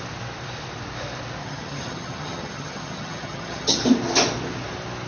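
Steady hum of electric fans running, with two short hissy noises about four seconds in.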